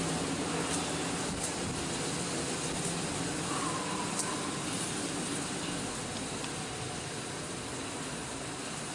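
Mark VII ChoiceWash XT car wash machine running: a steady rushing drone of its motors and water spray as the red cloth brushes turn.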